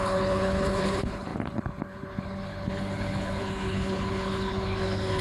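Radio-controlled model boat's 600-size brushed electric motor running steadily, heard as a steady whine of several even tones. A sharp click comes a little over half a second in, followed by a cluster of smaller clicks over the next second or so.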